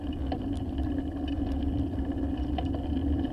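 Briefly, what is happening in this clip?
Steady wind and tyre rumble picked up by a handlebar-mounted camera on a moving bicycle, with a constant hum.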